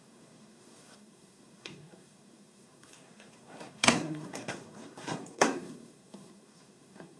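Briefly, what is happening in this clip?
Irregular sharp plastic clicks, knocks and rattles as the water inlet valves of a Hoover 500M washing machine are worked free of their plastic housing by hand and handled with their wiring still attached.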